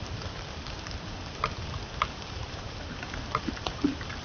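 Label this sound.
trail camera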